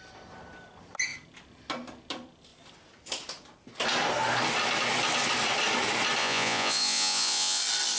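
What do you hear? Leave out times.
A few knocks of handling.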